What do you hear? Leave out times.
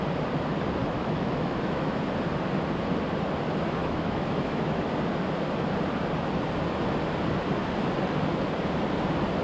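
Swollen, fast-flowing river rushing below a bridge: a steady, even sound of running water that never lets up.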